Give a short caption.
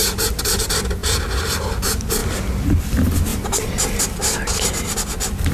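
Pencil sketching on the paper of a sketchbook, close to the microphone: a continuous run of quick, light scratching strokes.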